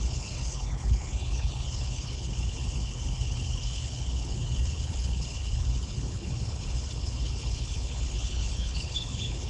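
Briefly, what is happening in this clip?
Water running from an outdoor hose bib over a hose connector held under the stream to rinse it.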